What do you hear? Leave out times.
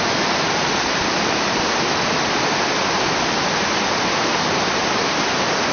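Steady rush of water pouring over an old mill dam spillway.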